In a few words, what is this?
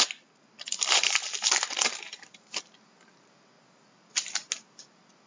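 plastic wrapper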